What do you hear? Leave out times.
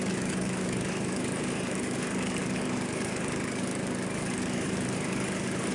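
Murray lawn mower's small engine running steadily while it picks up and bags leaves, with a constant rush of leaves and debris passing through the deck and bagger chute.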